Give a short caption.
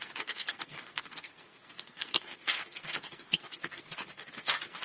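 Plastic Lego bricks clicking and rattling as they are handled and pressed together, in quick irregular ticks and scrapes.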